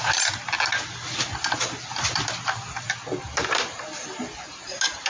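Irregular light metallic clicks and taps from handling an electric planer while fitting a blade to its cutter drum.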